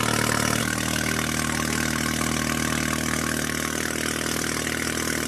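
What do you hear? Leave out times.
Volkswagen GTI's 2.0 TSI turbocharged four-cylinder, just started and idling loud and steady through a homemade PVC straight-pipe exhaust.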